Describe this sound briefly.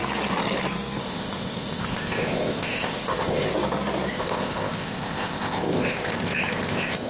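Aloo suji puri deep-frying in hot oil in a kadai.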